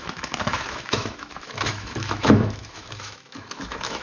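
Plastic parts bags crinkling and rustling as they are handled and pulled out of a cardboard kit box, with light knocks of parts against the box; the loudest knock comes about two and a half seconds in.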